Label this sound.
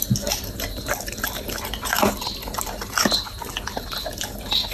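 dog chewing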